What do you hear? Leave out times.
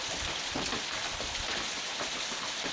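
A steady hiss dotted with scattered crackles and pops, like rain or crackling.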